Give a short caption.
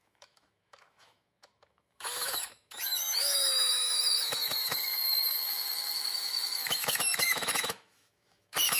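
Power drill driving screws to fasten a leg onto a foam taxidermy manikin.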